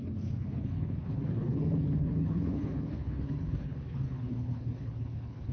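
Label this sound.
car engine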